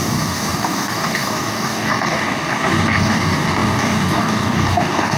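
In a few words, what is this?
truck engine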